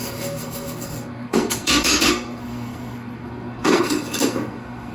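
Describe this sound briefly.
A hand tool scraping and knocking at a metal wood-stove door frame, clearing off the old gasket.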